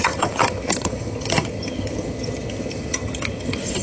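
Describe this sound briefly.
Plastic food tray and titanium chopsticks being handled on a wooden table: scattered sharp clicks and clinks.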